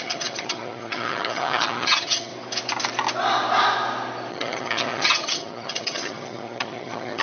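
Quarters dropped one by one into a soda vending machine's coin slot, clinking and rattling down through the coin mechanism as the credit counts up. A steady low hum runs underneath.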